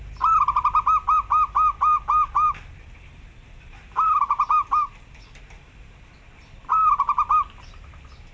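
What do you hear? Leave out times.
Zebra dove (perkutut) cooing.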